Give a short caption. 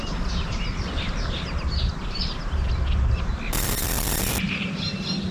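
Small birds chirping and singing, many short quick chirps overlapping.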